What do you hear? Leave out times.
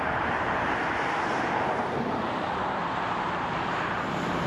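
Airbus A330-243 airliner with Rolls-Royce Trent 700 engines on final approach, gear down.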